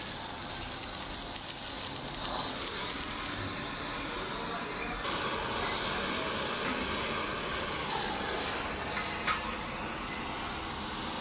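Gas torch running steadily while a truck radiator's header plate is heated for soldering, with scattered light clicks over steady workshop noise.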